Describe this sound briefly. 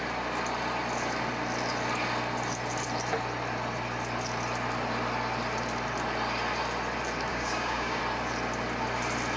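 Engine lathe running under power while a parting tool is fed into spinning metal round stock: a steady motor hum and machine noise.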